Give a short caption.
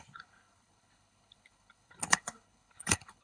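Computer keyboard typing: sparse, faint keystroke clicks.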